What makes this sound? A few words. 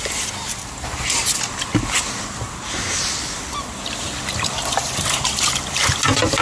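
fish splashing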